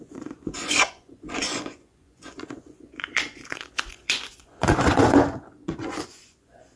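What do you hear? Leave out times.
Paper rustling and scratching: short scratchy strokes of a pen writing on a paper sign.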